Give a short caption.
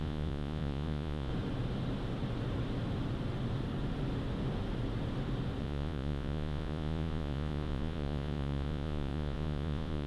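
In-cabin sound of a Skoda Rapid's 1.2-litre naturally aspirated three-cylinder petrol engine running steadily at high revs, with road and wind noise, as the car holds close to its top speed of about 155–160 km/h.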